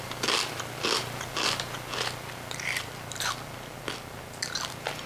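Someone chewing a crunchy brown rice cracker, sea salt and pepper flavour: dry crackly crunches about twice a second, loudest at first and growing fainter as the cracker breaks down.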